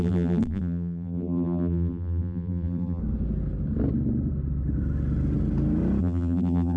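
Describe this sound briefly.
ATV engine running under load on a muddy trail, its revs climbing and dropping again and again as the throttle is worked.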